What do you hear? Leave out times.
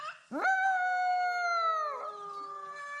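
French poodle puppy howling over and over, a long run of howls that each start high and slide down in pitch.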